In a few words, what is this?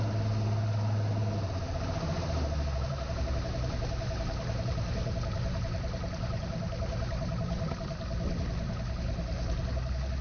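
outboard motor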